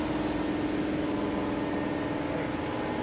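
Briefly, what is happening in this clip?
A steady mechanical hum at a constant pitch, like a motor or machine running.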